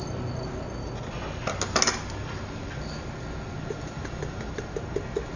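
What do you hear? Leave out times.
Glass blender jar clinking against the rim of a bowl as ground rice flour is tipped out of it.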